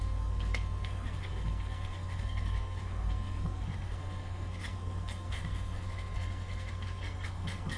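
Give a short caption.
Craft knife blade scraping a pencil's graphite lead in short strokes to taper it.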